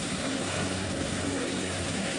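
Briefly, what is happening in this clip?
HAL Cheetah (SA 315B Lama) light turboshaft helicopter running on the ground with its rotor turning. Steady, loud rotor and engine noise with a thin high turbine whine over it.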